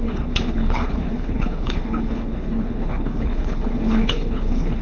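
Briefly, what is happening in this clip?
Close-miked eating sounds: wet chewing of crunchy sweet pepper and rice, with scattered small clicks and squishes as fingers pull a mini sweet pepper apart.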